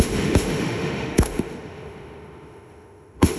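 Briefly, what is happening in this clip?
Duck Long Dong fireworks cake firing: a run of sharp aerial bursts, some single and some in quick clusters, each fading out in echo.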